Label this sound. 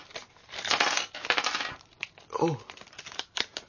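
plastic packaging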